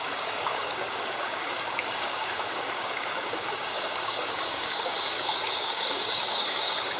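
A steady rushing noise, like running water, that brightens into a louder hiss from about four seconds in until shortly before the end.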